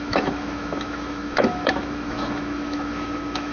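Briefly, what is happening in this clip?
Steel pry bar knocking and clinking against the seized internals of a heat-destroyed GM 4L80E automatic transmission as it is levered to free them. Irregular metal knocks.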